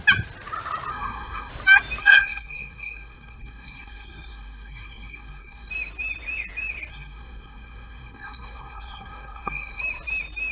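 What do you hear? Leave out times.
Wild turkey gobbling.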